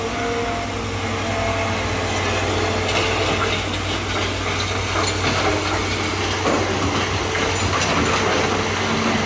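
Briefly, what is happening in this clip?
Hitachi hydraulic excavator's diesel engine running steadily as it digs and loads sand into a dump truck, a constant low hum under a higher steady drone that comes and goes, with some scattered clatter.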